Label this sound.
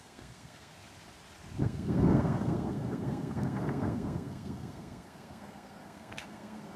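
wind noise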